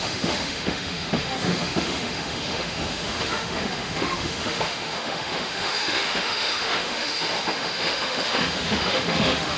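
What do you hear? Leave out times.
Excursion train rolling behind steam locomotive No. 643: wheels clicking and clanking over the rail joints.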